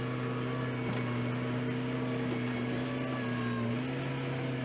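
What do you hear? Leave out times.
New Holland skid steer loader's diesel engine running steadily while the machine works dirt with its bucket.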